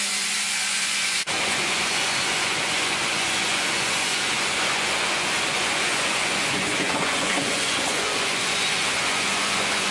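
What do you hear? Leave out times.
Sawmill machinery running steadily: motors, conveyors and saws make a continuous din over a constant hum.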